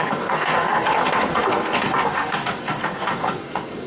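A steel four-post server rack on casters being moved into place by hand, with irregular clicks, rattles and shuffling footsteps that die down near the end.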